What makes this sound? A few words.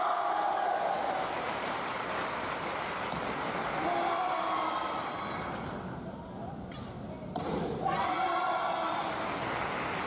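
arrow impact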